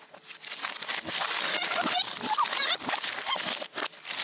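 Sped-up audio of a person packing a cardboard box: a voice raised into high-pitched chattering, mixed with quick crinkling and rustling of cardboard and packing material.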